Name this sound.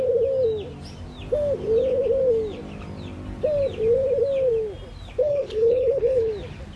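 dove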